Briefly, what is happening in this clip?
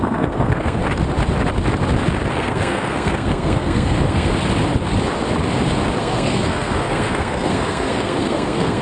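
Rushing wind on the microphone of a tandem hang glider taking off and climbing.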